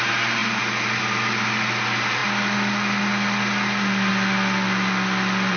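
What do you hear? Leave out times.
Arno Power Max 1000 blender motor running steadily while blending carrots, eggs and oil into carrot cake batter.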